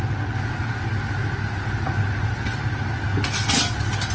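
Steady mechanical hum of a kitchen appliance fan running, with a brief scrape of a wooden spoon stirring in a frying pan about three and a half seconds in.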